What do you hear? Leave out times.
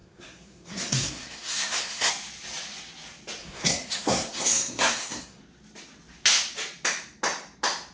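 Workshop handling noises.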